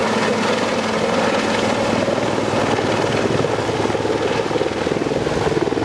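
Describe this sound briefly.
Sikorsky S-76 air ambulance helicopter coming in to land: turbine whine and rotor noise running steadily.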